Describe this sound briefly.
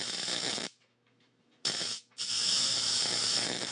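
Spark-gap Tesla coil switched on and off in four loud bursts of spark-gap noise.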